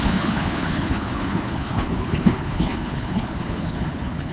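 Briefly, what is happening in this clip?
Newag Impuls electric multiple unit running past, its wheels clacking over rail joints in a run of sharp clicks over a steady rumble, the sound easing as the train moves away.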